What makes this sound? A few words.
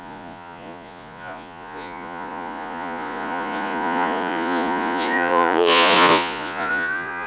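video playback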